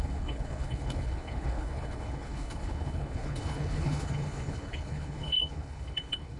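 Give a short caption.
School bus's emergency-exit warning buzzer giving short high chirps on one fixed pitch, now and then.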